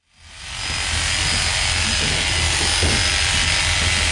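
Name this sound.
horse clippers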